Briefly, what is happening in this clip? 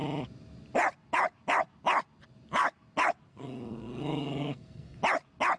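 Cairn terrier barking.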